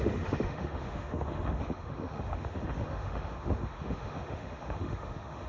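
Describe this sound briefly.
Wind buffeting the microphone over the steady running of truck-crane diesel engines hoisting a fishing boat.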